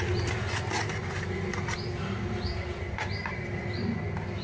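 Handling of a tempered-glass screen protector and its cardboard box: light rustling, a small click about a second in and a sharp tap about three seconds in. Birds chirp faintly in the background.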